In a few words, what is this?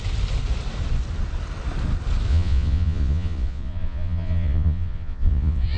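gatling gun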